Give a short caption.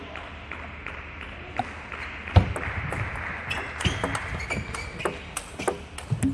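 Table tennis rally: the celluloid ball clicking off rackets and table in quick succession, point after point.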